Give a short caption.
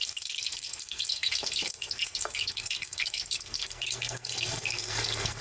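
Flour-battered tempeh frying in hot oil in a wok: a steady crackling sizzle full of small pops.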